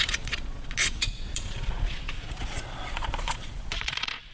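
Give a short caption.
Metallic clicking and rattling as small alternator parts and bolts are handled.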